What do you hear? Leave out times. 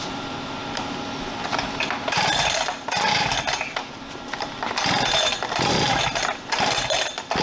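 Farmertec G395XP 94cc two-stroke chainsaw engine with a bolt-on tuned expansion-chamber exhaust pipe, running on a chainsaw dyno.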